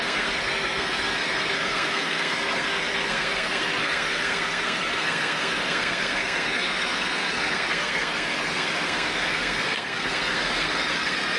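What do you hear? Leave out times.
Band sawmill running steadily without cutting, an even whirring hiss.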